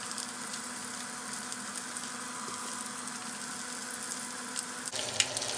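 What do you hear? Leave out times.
Spice-rubbed beef short ribs searing in butter in a hot skillet: a steady sizzle thick with small crackles and pops.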